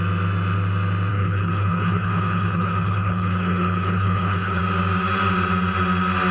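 DJI Phantom quadcopter's propellers and electric motors humming steadily in flight, a constant low drone with a higher whine, heard close up.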